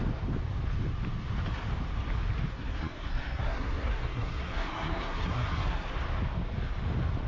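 Wind buffeting the microphone of a camera carried at a run: a steady low rumble with a rushing hiss that swells about four and a half seconds in.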